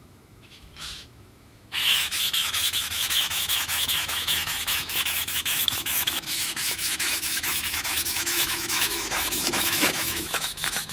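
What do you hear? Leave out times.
Fine P2000 wet sandpaper rubbed fast back and forth by hand over a primed metal drill body: wet-sanding the primer coat smooth.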